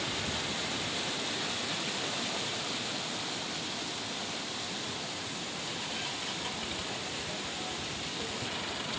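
Fast-flowing muddy floodwater running down a shallow channel: a steady, even rush of water.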